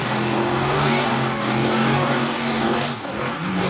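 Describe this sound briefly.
Monster truck engines revving hard and easing off again and again as the trucks race over sand jumps, the pitch climbing with each throttle burst and dropping back.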